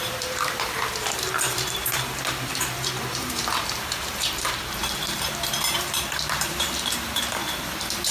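Toy poodle puppies eating dry kibble together from one stainless-steel bowl: irregular light clinks and taps of food and muzzles against the metal bowl.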